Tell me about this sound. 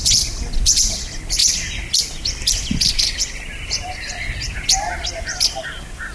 Rural Sound - Birds 2
| - Description - |
Ambient sound of birds singing in a very calm rural area
birds, nature, birdsong, bird, forest, field-recording